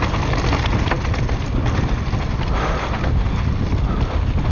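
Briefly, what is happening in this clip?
Steady rush of wind on an action camera's microphone, mixed with a mountain bike's tyres rolling over loose dry dirt and small rocks during a fast downhill run.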